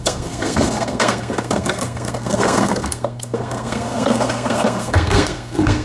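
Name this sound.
cookware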